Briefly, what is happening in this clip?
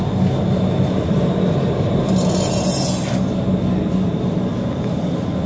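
Electric stone grain mill running with a steady motor hum while grinding buckwheat into flour.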